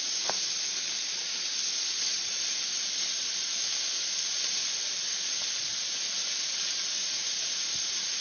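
Egg, tomato and onion omelet sizzling steadily on a flat-top griddle, with a faint click about half a second in.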